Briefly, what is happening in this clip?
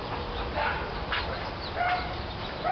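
Rottweiler breathing and snuffling close up as it noses a ball around.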